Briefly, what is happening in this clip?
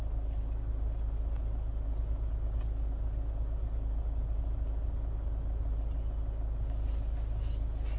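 Car engine idling, heard from inside the cabin as a steady low rumble.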